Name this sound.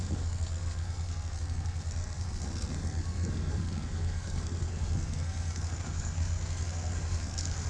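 harvester engine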